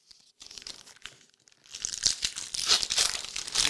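Foil wrapper of a trading-card pack being torn open and crinkled: a faint crackle first, then a louder stretch of tearing and crinkling from about two seconds in.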